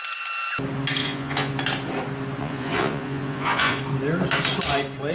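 Steel parts and hand tools clinking and knocking on a steel work table: a handful of sharp metallic clinks at irregular intervals, over a steady low hum.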